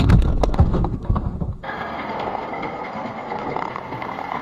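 A car crash heard from inside the car: a loud impact followed by a rapid run of knocks and clatter for about a second and a half. It then switches abruptly to steady driving noise inside a moving vehicle.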